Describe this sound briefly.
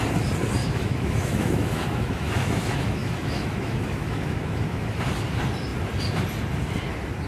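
Freight train of hopper, tank and box cars rolling across a steel truss bridge overhead: a steady low rumble with repeated clanks and rattles from the cars.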